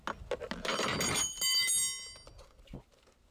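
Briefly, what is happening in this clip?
Hand-work noise at a truck's door sill: clicks, knocks and rubs as plastic sill trim and old rubber weatherstripping are pried and pulled by hand with a metal trim tool.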